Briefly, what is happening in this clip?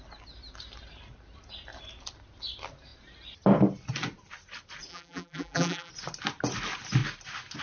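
A wooden spoon in a perforated stainless steel bowl.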